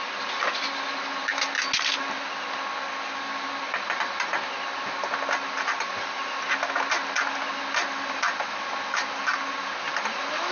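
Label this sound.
hand tools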